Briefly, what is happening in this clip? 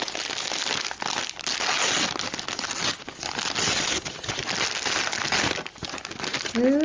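Paper and clear plastic packaging crinkling and rustling as a bag of miniature toys is rummaged through and handled.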